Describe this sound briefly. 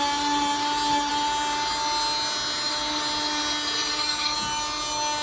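Electric oscillating cast saw running with a steady high whine as its blade cuts through the fiberglass of a total contact cast.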